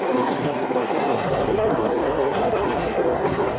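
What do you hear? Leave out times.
Ichibata Electric Railway train running along the track, heard from inside the cab.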